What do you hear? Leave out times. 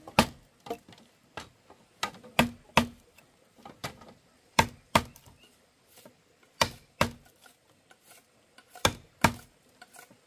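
Bamboo being struck with a hand tool: irregular sharp wooden knocks, often two in quick succession.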